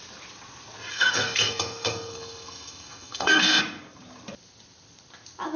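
A spoon scraping and clanking against a metal cooking pot while onions are stirred, in two short bursts of clatter with a brief metallic ring, about a second in and again past halfway.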